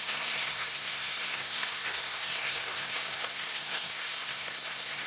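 Bacon-wrapped roast sizzling steadily in its own fat on the hot grate of an oval ceramic kamado grill.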